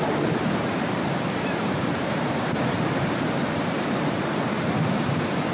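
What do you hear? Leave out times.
Steady rushing of the Niagara River's churning water below, with wind buffeting the microphone in brief gusts.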